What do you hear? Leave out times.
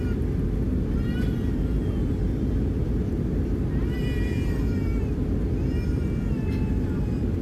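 Steady cabin roar inside an Airbus A319 in flight.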